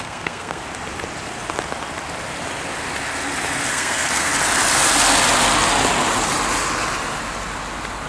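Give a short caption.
A car passing on the wet road.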